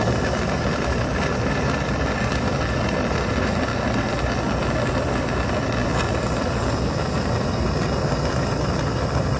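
Handheld gas torch burning with a steady hiss, its flame held on a crucible of melting gold.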